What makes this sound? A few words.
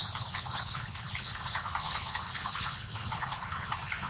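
ambience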